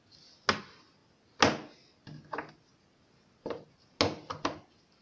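Sharp plastic clicks and taps as the battery is pressed into a Nokia C6-01 and the phone's body is handled, about eight clicks, the two loudest in the first two seconds.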